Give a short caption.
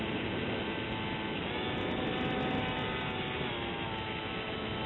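Motor and propeller of a Depron foam RC UAV, heard from a camera on board the plane in flight: a loud, steady whine with a rush of air.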